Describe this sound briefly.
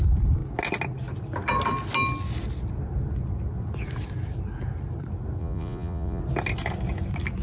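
Metal clinks and scrapes as a screwdriver pries the worn brake pads out of a Mercedes W124's brake caliper, with a few sharp clicks.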